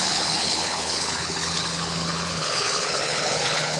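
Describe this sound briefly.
John Deere 7710 tractor's six-cylinder turbodiesel running steadily under load as it works a seedbed with a front cultivator and a Lemken Kompaktor.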